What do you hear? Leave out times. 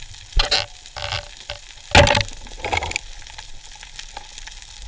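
Underwater ambience picked up by a submerged camera.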